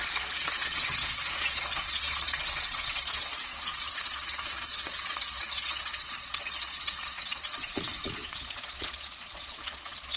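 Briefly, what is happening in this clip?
Chopped onions sizzling in hot oil in a stainless steel pressure cooker, a steady high hiss.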